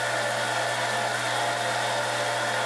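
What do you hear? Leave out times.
Wood lathe motor running steadily while a carbide turning tool scrapes the spinning acrylic throat plate.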